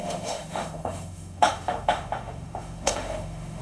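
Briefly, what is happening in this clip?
Several sharp clicks and knocks at irregular intervals.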